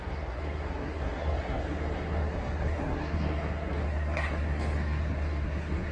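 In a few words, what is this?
traffic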